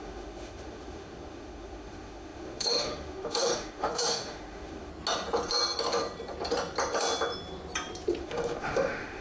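Metal fan pulley half and its thin spacer plates clinking and scraping against each other as they are slid by hand onto the alternator shaft of a Fiat 500 engine. A quick run of sharp metallic clinks starts about three seconds in and lasts to near the end.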